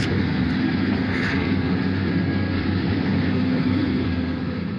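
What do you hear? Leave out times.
Sumitomo SH300 excavator's diesel engine running steadily under load as it digs and swings its bucket, with a few short clicks in the latter half.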